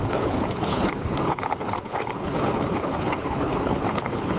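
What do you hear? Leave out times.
Wind buffeting the microphone of a camera riding on a moving bicycle, a steady rushing noise, with frequent small knocks and rattles from the bike rolling over the paved path.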